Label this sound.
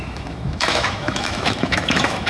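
hockey game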